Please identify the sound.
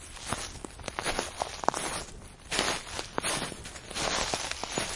Footsteps in the forest
Just Walking around in the forest :-)
walking, footsteps, grass, leaves, steps, nature, walk, foot, forest